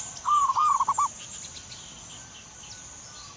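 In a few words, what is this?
zebra dove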